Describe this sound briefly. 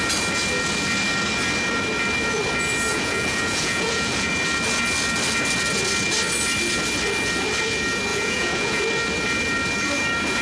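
Freight train of covered hopper cars rolling steadily past: a continuous rail rumble with the clickety-clack of wheels over the rail joints. A steady high-pitched ringing tone holds above it.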